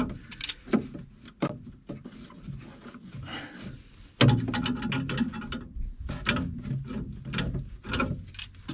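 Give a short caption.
Hands and tools working at the top of a small electric water heater's pipe and electrical connections: scattered clicks, knocks and rattles of metal and plastic.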